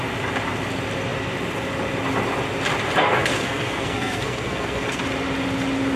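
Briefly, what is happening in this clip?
Case excavator's diesel engine running, with a hydraulic whine that swells now and then as it works.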